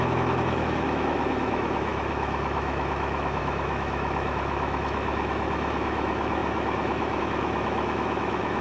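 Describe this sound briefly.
Single-engine light aircraft's piston engine and propeller idling as the plane taxis, heard from inside the cockpit.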